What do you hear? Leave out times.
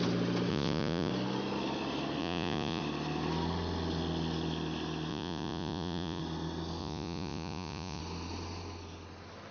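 Engine of an Isuzu light truck loaded with rubberwood logs, running under load with its pitch rising and falling.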